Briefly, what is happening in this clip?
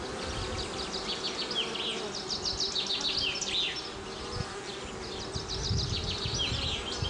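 Honeybees buzzing at the hive entrance, a steady hum from many workers landing and taking off.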